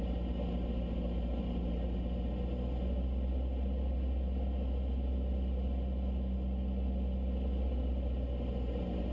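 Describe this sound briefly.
Piston engine and propeller of a high-wing single-engine light aircraft droning steadily in flight, heard inside the cockpit.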